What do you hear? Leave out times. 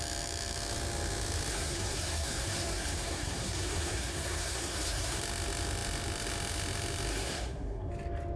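MIG welder arc running a bead on steel sheet.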